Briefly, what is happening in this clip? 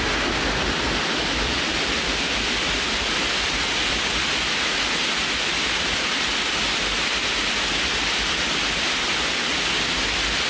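Water pouring over a concrete dam spillway and splashing into the pool below: a steady, even rush of falling water.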